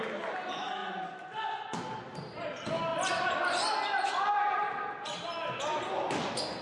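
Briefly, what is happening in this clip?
Indoor volleyball rally: sharp slaps of the ball being served, passed and hit, mixed with players' shouted calls, echoing in a large gym hall.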